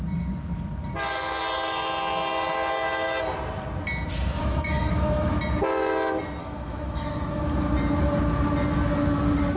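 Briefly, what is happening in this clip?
Freight locomotive air horn sounding four blasts, the third shorter than the others, a long-long-short-long pattern typical of the grade-crossing signal. A rumble builds under it as the train approaches.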